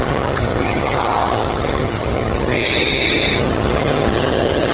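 Sea surf washing against shoreline rocks, with wind on the microphone. A brief, higher-pitched buzz stands out about three seconds in.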